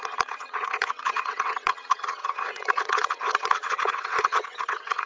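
iPhone 13 Pro Max back glass cracking and crunching under a pointed metal glass-breaking pen: a dense run of sharp clicks and crackles that stops suddenly at the end.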